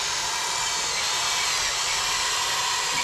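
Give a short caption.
Electric drive motors and gearboxes of a toy RC excavator whirring steadily as it runs on its tracks.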